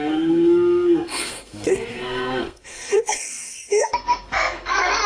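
Recorded cow moo played through a Google smart speaker: one long, low moo lasting about a second and a half.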